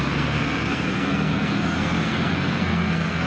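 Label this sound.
siren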